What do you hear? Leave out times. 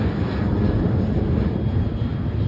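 Twin-engine jet airliner passing low overhead with a deep, steady engine roar.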